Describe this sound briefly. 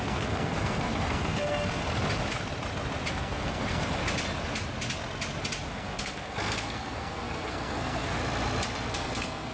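Antique John Deere tractor engines running as the tractors drive past, a steady loud rumble.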